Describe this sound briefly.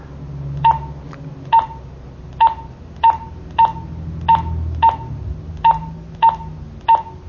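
A Wouxun KG-UV9D handheld two-way radio beeping as its menu is scrolled.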